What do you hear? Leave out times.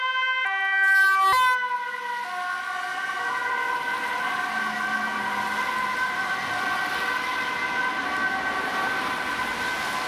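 Ambulance two-tone siren alternating steadily between two notes over city traffic.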